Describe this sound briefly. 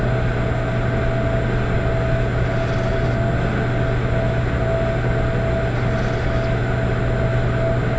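Electric fireplace running.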